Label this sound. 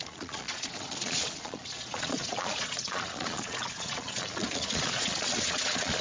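fishing net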